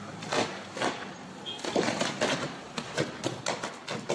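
Overhead power line arcing: irregular sharp crackling pops, several a second, loudest about two seconds in, as the line burns and smokes.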